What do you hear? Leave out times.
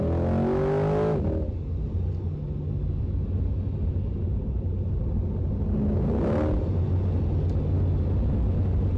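Chevrolet C8 Corvette Stingray's mid-mounted 6.2-litre V8. After a few light clicks.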